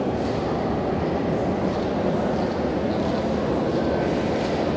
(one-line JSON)
{"title": "paris, musee du louvre, visitors", "date": "2009-12-12 13:34:00", "description": "in the museum, atmosphere of footsteps and voices of vistors in the grande galerie\ninternational cityscapes - topographic field recordings and social ambiences", "latitude": "48.86", "longitude": "2.34", "altitude": "46", "timezone": "Europe/Berlin"}